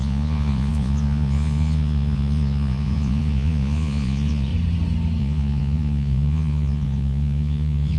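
Steady low hum of an engine or motor running, made of several low tones that hold constant.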